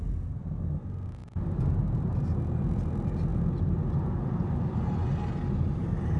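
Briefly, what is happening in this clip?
Car engine and road noise from inside a moving car, a steady low drone.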